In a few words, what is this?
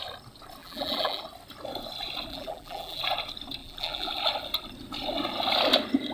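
water splashing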